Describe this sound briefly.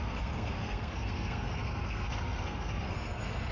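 Steady outdoor park ambience.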